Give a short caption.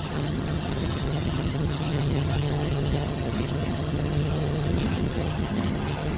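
Steady roar of jet aircraft on an airport apron, with a faint steady whine running through it. Faint voices come from the queue of passengers.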